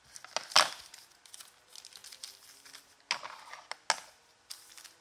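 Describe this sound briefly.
Foil trading-card pack wrappers being handled and cut open with scissors: intermittent crinkling and tearing of the foil, with sharp clicks.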